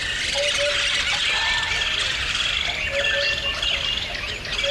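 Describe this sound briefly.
Many birds chirping and calling together.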